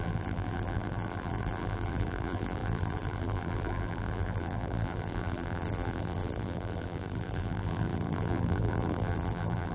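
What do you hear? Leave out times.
Airbus A330-300 twin turbofan engines at takeoff thrust during the takeoff roll and climb-out, noisy and continuous.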